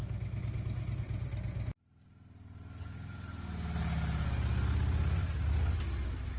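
Harley-Davidson Electra Glide's V-twin engine idling steadily. After an abrupt cut about one and a half seconds in, it runs under throttle and grows louder as the bike is ridden up into the trailer's garage.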